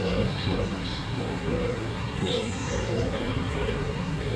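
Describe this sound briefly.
Wild birdsong: several small birds chirping and trilling high.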